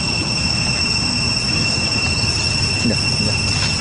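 Steady high-pitched insect drone, a continuous whine at two pitches, over a low background rumble. A brief voice-like sound comes about three seconds in.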